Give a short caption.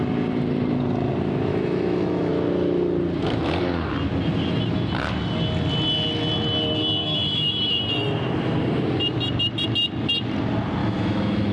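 A steady stream of cruiser motorcycles running past on a highway, their engines blending into a continuous drone that swells and fades as bikes pass.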